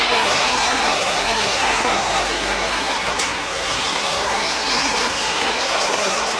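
Märklin model train running along its track, a steady rolling noise of the wheels and motor.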